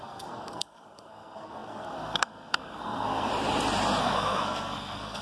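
A vehicle passing by: a rush of noise that swells from about one and a half seconds in, peaks near the middle and fades before the end, with a few sharp clicks just before it builds.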